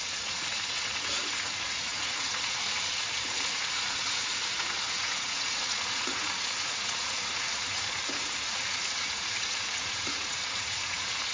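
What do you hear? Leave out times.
Thin slices of beef sirloin frying in a wok in soy sauce and margarine, with a steady sizzle, turned now and then with metal tongs.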